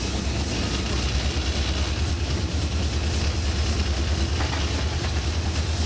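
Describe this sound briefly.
Diesel locomotive engine running steadily, heard from inside the driver's cab.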